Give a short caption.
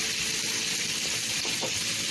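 Boiled potato cubes frying in hot oil in a pan, a steady sizzle throughout.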